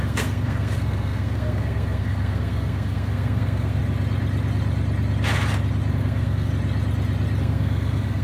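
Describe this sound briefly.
1972 Ford F600 dump truck's engine idling steadily, a low even hum.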